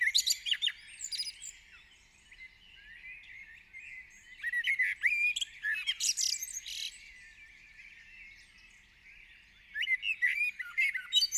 04:00 Brno, Lužánky - early spring morning, park ambience
(remote microphone: AOM5024HDR | RasPi2 /w IQAudio Codec+)